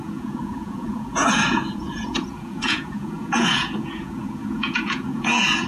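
A man breathing out hard in short bursts, about five times, from the effort of dumbbell burpees and presses. A few quick short clicks sound between the last breaths.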